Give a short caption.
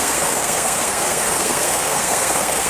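Steady rain falling on tree leaves and garden plants, an even hiss with no let-up.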